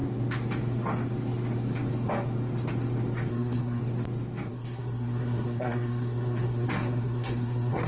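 A steady low hum with light clicks and knocks at irregular intervals, about one or two a second.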